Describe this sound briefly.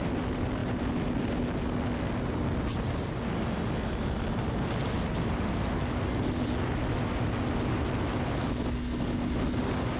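Sport motorcycle engine running at steady road speed, its note drifting slightly up and down, under heavy wind noise on the microphone.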